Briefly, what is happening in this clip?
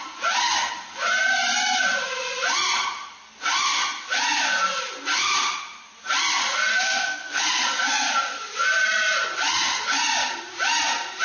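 Small FPV quadcopter's brushless motors and propellers whining in flight.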